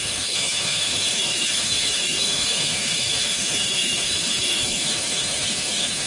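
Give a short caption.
Handheld Dremel rotary tool running at high speed with a small abrasive wheel, grinding a steel bobby pin into a lock pick.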